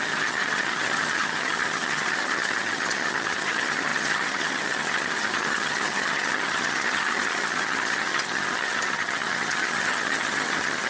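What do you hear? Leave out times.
Heavy hail falling steadily: a dense patter of hailstones striking the ground and patio surfaces with no let-up.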